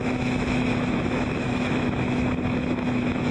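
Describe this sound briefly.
A motorboat's engine running at steady revs, a constant unchanging hum, with wind noise on the microphone.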